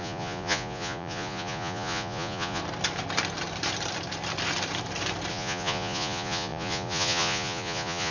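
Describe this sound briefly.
Aluminum foil crinkling and crackling as it is folded and crimped closed around a metal roasting pan, a continuous run of small crackles.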